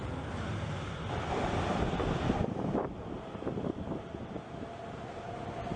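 Underground light-rail train running past at speed and into a tunnel. After a sudden cut, a second train rolls into an underground station with knocks from the wheels and a steady whine as it slows.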